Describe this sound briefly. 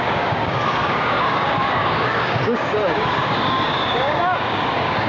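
Busy indoor volleyball hall: volleyballs thudding as they are served, hit and bounced on several courts, sneakers squeaking on the court floor, and many voices calling and chattering, echoing in the large hall.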